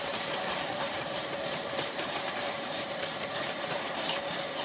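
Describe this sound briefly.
Miniature steam locomotive blowing off steam.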